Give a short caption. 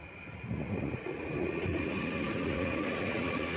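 Freight train passing close by.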